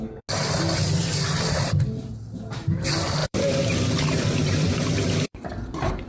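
Kitchen tap water running, in two stretches of about two seconds each that start and stop abruptly.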